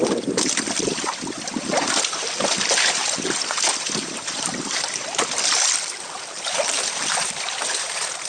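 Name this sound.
wind and waves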